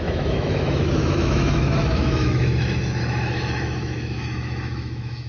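Diesel freight locomotives, a BNSF unit among them, passing close with their engines running in a steady low drone. Loudest about two seconds in, then fading as they move away.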